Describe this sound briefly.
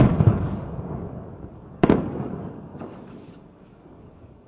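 Aerial firework shells going off at irregular intervals: about a dozen sharp bangs.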